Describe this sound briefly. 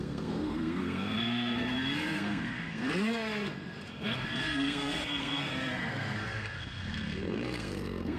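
KTM 150 SX two-stroke single-cylinder motocross engine at full riding load, its revs rising and falling repeatedly through throttle and gear changes.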